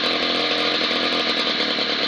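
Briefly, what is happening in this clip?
A 49cc mini chopper engine with a ported cylinder running steadily just after a cold start.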